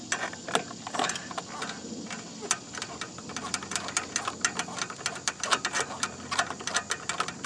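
Hand socket ratchet on a long extension clicking in short, irregular runs as it backs out a small bolt.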